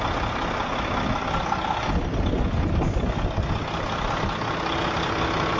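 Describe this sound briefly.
Mack MP8 inline-six diesel engine idling steadily, with the truck's air system still building pressure.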